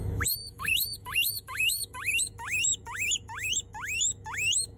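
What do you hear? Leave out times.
Young guinea pig wheeking.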